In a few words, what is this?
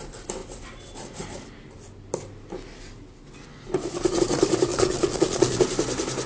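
toothbrush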